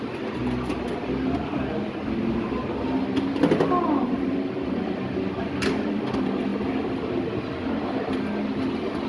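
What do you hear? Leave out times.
Voices talking over bursts of sharp clicks and knocks from a Williams FunHouse pinball machine.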